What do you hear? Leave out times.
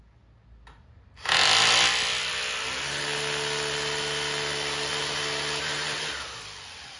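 Electric drill boring holes into the wall for the AC indoor unit's mounting plate, in two runs. The first starts with a short burst, stops briefly.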